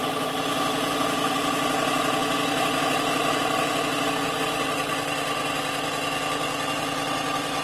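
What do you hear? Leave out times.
Lamborghini Huracán's V10 engine idling steadily just after being started.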